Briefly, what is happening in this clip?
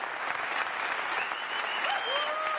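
Large audience applauding steadily, a sustained ovation.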